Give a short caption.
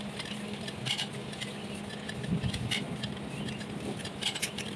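Wrenches and a long breaker bar clinking and clanking on the cylinder head of a Komatsu four-cylinder engine: scattered sharp metallic clicks and taps.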